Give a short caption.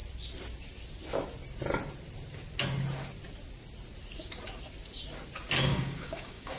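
A domestic pig grunting now and then at its pen gate, mixed with short knocks and clicks from a knife cutting watermelon in a plastic basin.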